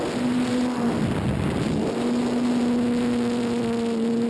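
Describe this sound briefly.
A quadcopter's four Tiger Motor AT2216 brushless motors with 10-inch APC slowfly props, heard from onboard as a steady buzz that dips briefly a few times with the throttle.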